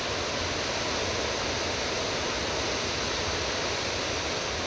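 Steady rushing noise of river water and wind on the microphone, even throughout with no distinct events.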